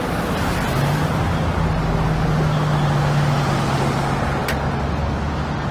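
A car driving along a road, heard from inside the cabin: steady engine and tyre noise with a low, even hum through most of it, and a single sharp click about four and a half seconds in.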